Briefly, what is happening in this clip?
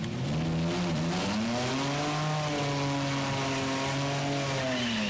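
A drag-racing car's engine pulls hard off the line.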